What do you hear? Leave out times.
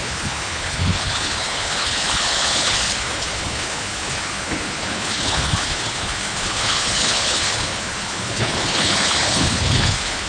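Small waves washing onto a sandy beach.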